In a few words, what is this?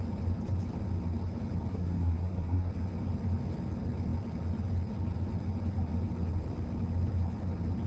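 room hum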